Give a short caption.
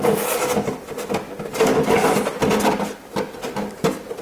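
A thin clear plastic RC car body being handled and flexed, with irregular crackles, rustles and taps as masking tape is pressed along its edges.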